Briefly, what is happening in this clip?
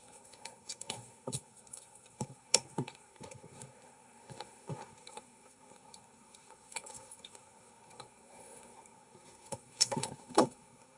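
Irregular small clicks and light plastic clatter from a screwdriver working screws into an RC servo's plastic mounts and from the servo being handled.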